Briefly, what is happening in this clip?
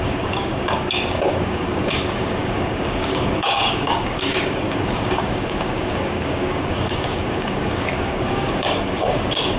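Scattered light clicks and knocks of a plastic electric coffee grinder housing and its base being handled and turned over during disassembly.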